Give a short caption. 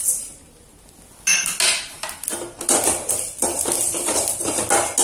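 A perforated steel ladle scraping and clinking against a metal kadai as fennel seeds are stirred while dry-roasting. A tap or two comes first.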